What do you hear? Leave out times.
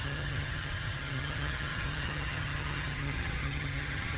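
Honda ATV's single-cylinder four-stroke engine running steadily under way on a trail.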